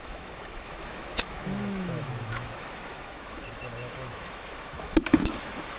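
Shallow seawater washing and trickling, with a brief low voice about two seconds in. A single sharp click comes just before that, and a quick cluster of sharp knocks a little past five seconds in is the loudest moment.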